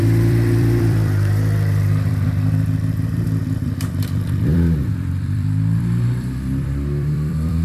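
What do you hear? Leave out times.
Honda CBR600 inline-four engine running on a motorcycle.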